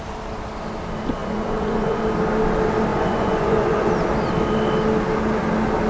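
A 2TE116 diesel locomotive working a freight train up a grade, heard approaching before it comes into sight: a steady low engine hum over a rumble that grows louder from about one and a half seconds in.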